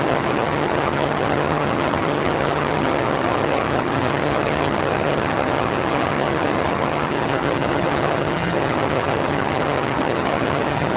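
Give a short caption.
A steady rushing noise with no change in level.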